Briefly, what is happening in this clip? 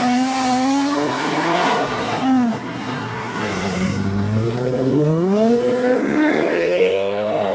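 Sports-car engines revving hard one after another as the cars drive off.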